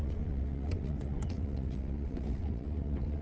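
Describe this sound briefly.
Steady low rumble of a moving vehicle, with a few light clicks and rattles over it.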